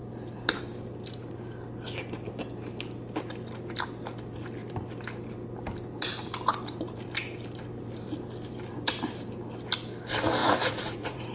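Close-up eating of zucchini noodles and shrimp in Alfredo sauce: soft wet chewing with scattered short clicks, and a longer burst of mouth noise about ten and a half seconds in.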